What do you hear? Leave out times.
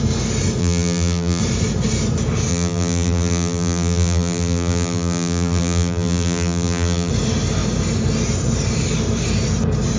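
Airbrush spraying paint onto plastic model-car parts: a steady hiss over a constant low machine hum.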